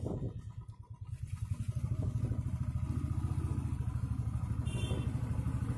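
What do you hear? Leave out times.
Vehicle engine and tyre rumble while driving on a rough dirt road.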